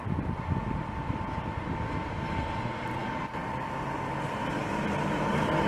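A class 460 electric multiple unit approaching and running past, getting steadily louder over the last few seconds, with a steady high hum underneath.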